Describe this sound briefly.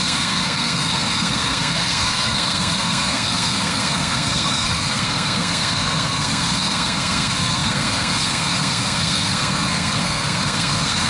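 Eurocopter EC145 rescue helicopter running on the ground, a steady turbine whine over rotor noise.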